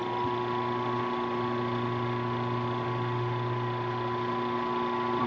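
Tire changer's electric turntable motor running with a steady hum, turning the steel wheel while the tire bead is worked onto the rim; it starts at once and stops about five seconds in.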